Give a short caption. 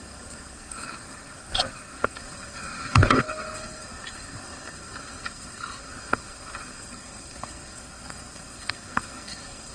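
Handling noise rubbing and knocking against a chest-mounted action camera.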